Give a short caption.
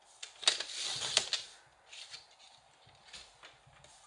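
Cardstock and paper being handled at a craft table: short bursts of paper rustling and scattered sharp clicks and snaps.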